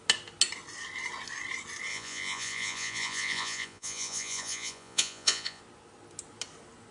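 Metal teaspoon stirring dissolving gelatin in a ceramic ramekin set in a water bath, scraping round the bottom of the dish for about three seconds. There are a few sharp clinks of spoon on ceramic near the start and again about four and a half seconds in.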